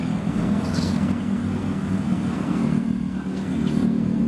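Steady, loud low engine hum, with a few faint high chirps about a second in and again near the end.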